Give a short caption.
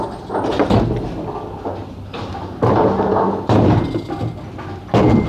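Bowling alley sounds: a series of sharp crashes and heavy thuds from bowling balls hitting the lane and striking pins, about four loud hits over a busy background.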